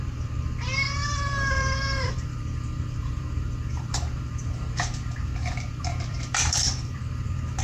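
A cat meows once, one steady call about a second and a half long, starting about half a second in. Later come a few sharp plastic clicks and, near the end, a louder clatter as the cat paws at the rotating treat tubes of a puzzle feeder.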